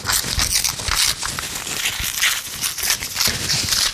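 A sheet of paper being torn by hand in a series of short, irregular rips, with some crinkling of the paper.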